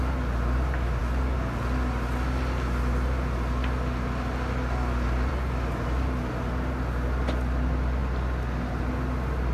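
Cloverdale 500T vertical feed mixer running steadily under tractor drive, its auger churning a frozen, high-moisture corn stalk bale that has not yet broken apart. There is a constant low drone with a couple of faint clicks.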